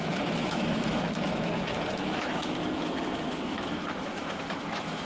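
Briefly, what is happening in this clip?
N-scale model locomotive and wagon running slowly around the track.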